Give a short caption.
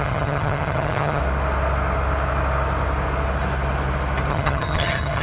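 SANY forestry excavator's diesel engine running steadily under hydraulic load as it works a harvesting head, its low drone easing briefly a couple of times.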